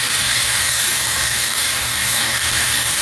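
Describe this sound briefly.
Hamburger patties sizzling steadily in fat in a hot cast iron skillet, as they are turned with a metal spatula.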